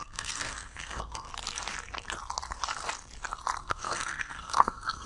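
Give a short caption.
Close-up crunching and chewing of ice, a dense run of sharp, crisp crackles.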